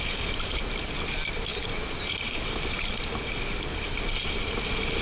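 Choppy seawater sloshing and lapping around a camera held at the water's surface, in an uneven, fluctuating wash with a few small splashes.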